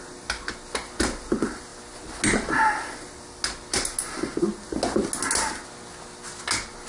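Irregular metal clicks, clinks and knocks of a wrench and small parts being handled against an aluminium engine crankcase, with some rustling in between.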